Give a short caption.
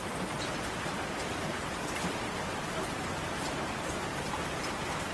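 Steady rain ambience, an even hiss of rainfall with scattered small drop ticks.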